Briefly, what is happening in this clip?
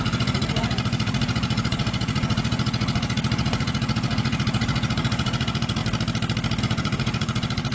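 Rice combine harvester's diesel engine running steadily as the grain-loaded machine crawls on its tracks across a plank bridge over a ditch.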